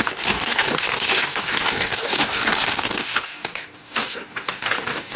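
Paper and plastic packaging crinkling and rustling as it is handled, a dense run of crackles for about three seconds, then fainter, scattered rustles.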